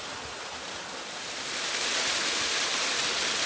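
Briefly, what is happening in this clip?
Waterfall with a good flow of water pouring over a rock lip, a steady rushing hiss.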